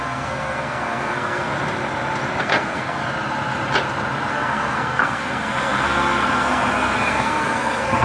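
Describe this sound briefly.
Komatsu PC130 hydraulic excavator's diesel engine running steadily under load as it digs and swings, with a steady whine from the hydraulics while the arm and bucket work.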